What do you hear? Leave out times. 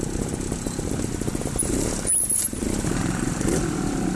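Trials motorcycle engine revving in repeated short rises and falls as it works over rough ground.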